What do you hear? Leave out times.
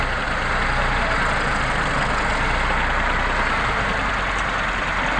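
Diesel farm tractor engine running steadily while its front loader raises a bucket of soil.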